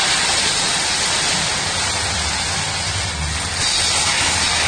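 Thin wheat-and-tomato dosa batter hissing and sizzling as it is poured from a ladle onto a hot dosa griddle, with a louder surge of sizzle about four seconds in.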